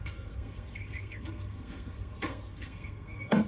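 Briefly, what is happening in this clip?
Vinegar pouring from a glass jug, among several sharp clinks and knocks of glass and metal kitchenware, with birds chirping faintly and a steady low hum underneath.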